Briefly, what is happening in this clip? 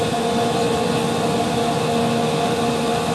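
Machine-driven rice husk blower running steadily, a constant mechanical hum with a few steady tones, as husks stream through the delivery pipe into a boat's hold.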